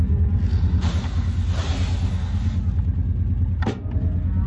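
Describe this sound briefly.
A vehicle engine idling with a steady low hum.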